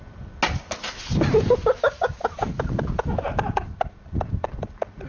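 A pressurised aluminium can of Pepsi hits the ground with a sharp crack and hisses for about three seconds as the fizzy drink sprays out, while short bursts of laughter run over it.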